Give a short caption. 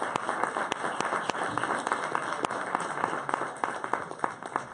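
Audience applauding, a dense patter of claps with a few sharp nearby claps standing out.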